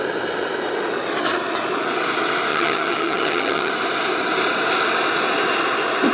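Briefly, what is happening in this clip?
Butane cartridge gas torch burner hissing steadily and loudly while heating a cast-iron Dutch oven.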